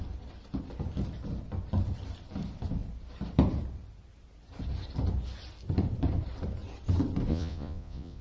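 Toy poodle scrabbling and pouncing on a leather sofa: irregular soft thumps and scuffs of paws and body on the cushions. There is a louder thump about three seconds in and a short lull after it, then the thumping starts again.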